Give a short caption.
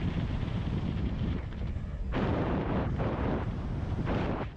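Wind buffeting the action camera's microphone during a fast mountain-bike descent on a dirt trail, over the rumble and rattle of the bike's tyres and frame on the ground.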